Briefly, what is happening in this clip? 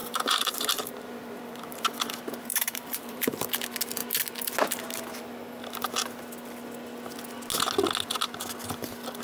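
Irregular clicks, clinks and scrapes of small metal parts being handled on a steel workbench, over a steady low hum.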